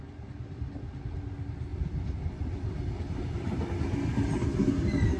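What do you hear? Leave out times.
Sydney Trains Tangara electric train pulling into the station.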